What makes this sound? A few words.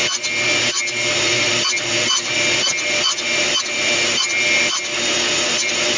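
table saw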